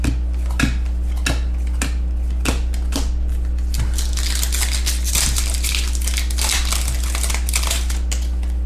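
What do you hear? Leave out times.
Foil wrappers of 2014 Panini Contenders football card packs being torn open and crinkled by hand, in scattered short crackles and rips, over a steady low hum.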